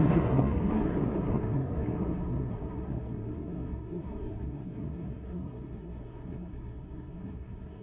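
Thunder in a heavy rainstorm: a loud crackling clap at the start, then a long low rumble that slowly fades away.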